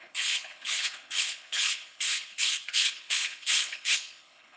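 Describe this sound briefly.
Ratchet spanner undoing the nuts on a Lambretta engine's magneto housing.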